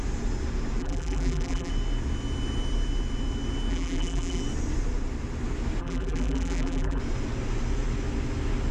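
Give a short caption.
Combine harvester running through standing corn, heard from inside the cab as a steady engine and threshing hum.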